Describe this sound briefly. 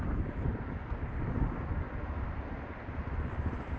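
Steady rumble of a moving vehicle.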